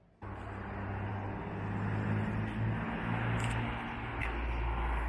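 Steady car and road noise with a low engine hum, starting suddenly about half a second in after a quiet moment.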